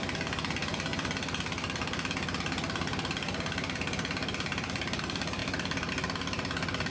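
Steady, loud drone of a boat's water-cooled inboard engine, heard on board. Near the end it is briefly cut off and replaced for about a second by a louder, high-pitched sound.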